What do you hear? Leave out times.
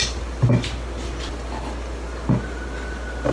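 A metal spoon clinking and scraping against a stainless steel mixing bowl as thick reconstituted powdered butter is stirred and scooped out: about eight separate knocks and clinks.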